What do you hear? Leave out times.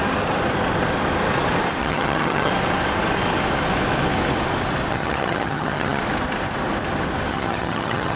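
Steady road traffic noise from passing trucks, vans and buses.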